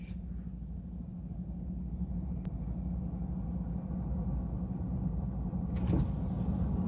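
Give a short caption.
Diesel freight train approaching and passing, led by GE ET44C4, ES44C4 and Dash 9-44CW locomotives: a deep engine rumble that grows steadily louder.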